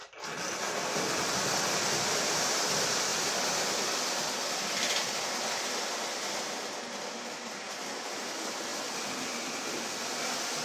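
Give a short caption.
Lionel toy steam freight train running on tinplate tubular track: a steady whirring of the locomotive's electric motor and the wheels rolling on the rails, with a few faint ticks.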